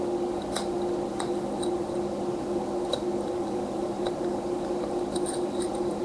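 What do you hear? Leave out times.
Light plastic clicks and taps from the casing of a small device's top screen being handled and pried apart.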